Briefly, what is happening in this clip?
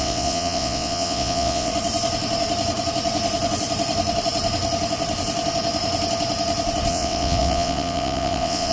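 An air-fed paint spray gun hissing over the steady drone of a running motor, the hiss cutting out briefly a few times as the trigger is released, with a few sharp knocks.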